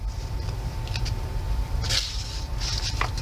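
Thin, single-sided copy-paper pages of a thick coloring book being turned and handled, rustling in short bursts: one at the start, another about two seconds in, and more near the end.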